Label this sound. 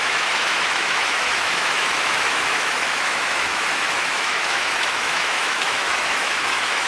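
applause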